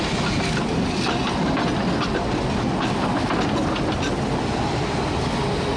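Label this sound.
tram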